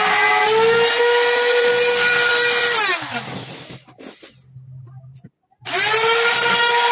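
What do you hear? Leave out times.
Handheld palm router running at a steady high whine.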